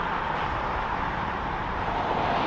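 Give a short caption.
Steady traffic noise from cars on a multi-lane road, with an REM electric light-metro train (Alstom Metropolis) running on the track beside it.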